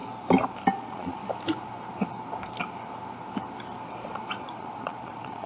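A person chewing a hot dog close to the microphone: irregular wet smacks and clicks of the mouth, loudest about half a second in. A faint steady hum lies underneath.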